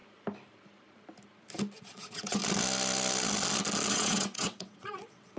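Cordless impact driver driving a screw into wood, a steady power-tool run of about two seconds that starts a little after halfway and stops abruptly. A few light knocks of wood and hardware come before it.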